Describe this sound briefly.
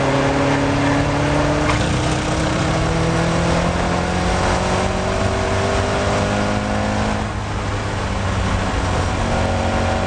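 Caterham Seven race car's four-cylinder engine under hard acceleration, heard from inside the open cockpit with wind rush.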